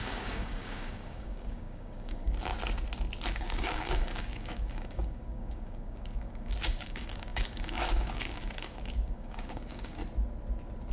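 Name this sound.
foil wrapper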